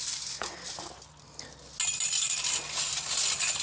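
Steel chain-link fence wire jingling and clinking as it is pulled and handled around a kennel's pipe frame, louder and denser from about halfway through.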